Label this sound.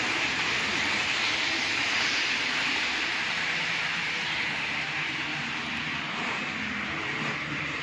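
train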